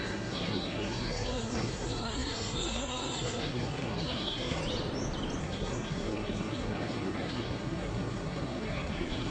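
Several songbirds chirping and singing in quick short calls and trills, over a steady background hiss.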